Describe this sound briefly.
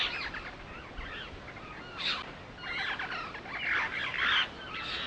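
Birds chirping and calling: many short chirps in quick clusters, with brief lulls between bouts.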